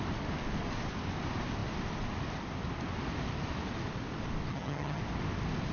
stormy day (force 7) at the monument on the red cliffs, which reminds the battle of warns in 1345
wind blown elder tree
the city, the country & me: june 24, 2013